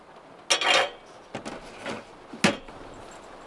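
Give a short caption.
Scattered light knocks and clicks at irregular intervals over a steady soft hiss, a few of them sharper and briefly ringing.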